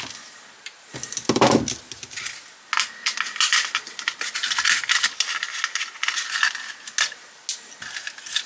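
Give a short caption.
Small metal and plastic parts of a diecast model car clicking, clinking and scraping as its chassis and engine parts are worked loose with a screwdriver. The ticks and clinks come irregularly.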